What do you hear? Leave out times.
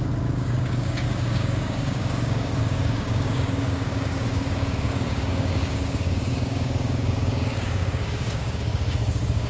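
New Holland combine harvesting soybeans.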